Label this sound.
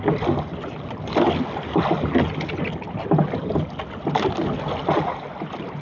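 boat hull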